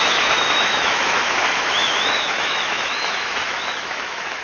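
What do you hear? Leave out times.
Concert audience applauding after a big-band number, with a few whistles, fading out steadily.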